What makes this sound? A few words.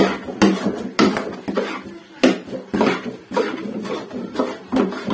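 spoon and pan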